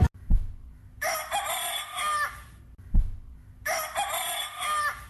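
A rooster crowing cock-a-doodle-doo twice, each crow lasting just over a second and ending on a falling note. A short sharp click comes before each crow.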